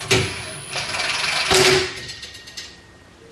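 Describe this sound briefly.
Cordless drill driving and tightening screws into a metal door bracket of a cabinet pull-out.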